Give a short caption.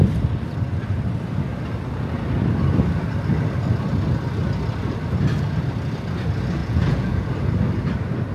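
Wind buffeting the camera's microphone: an uneven low rumble that swells and fades.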